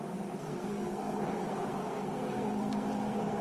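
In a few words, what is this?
motor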